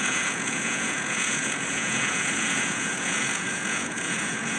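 MIG welder's arc crackling and sizzling steadily as a continuous bead is run on the metal, without a break.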